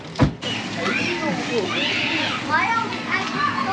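Young children's voices chattering and calling out in high, lively tones, after a short thump about half a second in.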